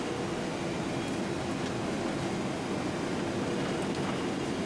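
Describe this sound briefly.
Cabin noise inside a Boeing 777-300ER on final approach: a steady rush of air and engines.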